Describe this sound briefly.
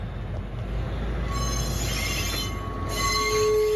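Queensland narrow-gauge sugarcane train, diesel locomotive Tully-7 hauling loaded cane bins, approaching: a low engine rumble grows louder.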